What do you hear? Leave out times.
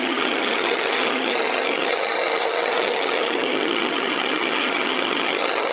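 Steady jet engine and airflow noise heard from inside the cockpit of a Snowbirds Canadair CT-114 Tutor jet in formation flight. A faint high whine wavers up and down over a low steady hum.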